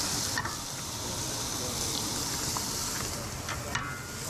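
Chicken pieces sizzling steadily as they fry in pans, with two sharp clicks, one shortly after the start and one near the end.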